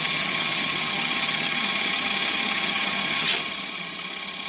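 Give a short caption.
1978 SEL Lo2000 teletype running and punching paper tape.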